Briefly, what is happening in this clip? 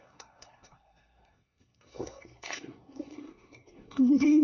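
Close-up eating sounds: chewing and slurping of thukpa noodle soup.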